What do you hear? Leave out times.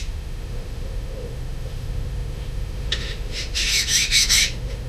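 Hand file rasping along a freshly heat-treated steel knife blade in quick repeated strokes, coming in runs.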